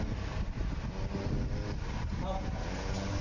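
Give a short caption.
German Shepherd howling with its head raised: long drawn-out notes, a couple of times over, some sliding upward. A steady low rumble runs underneath.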